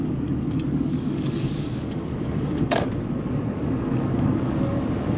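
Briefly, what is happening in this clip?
Cabin noise inside a Mercedes EQB 350 4MATIC electric SUV on the move: steady tyre and road rumble with wind noise and no engine sound, slowly growing louder as speed builds.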